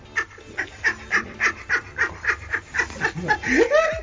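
A person laughing in short, breathy, rhythmic pulses, about three or four a second, with a rising voiced sound near the end.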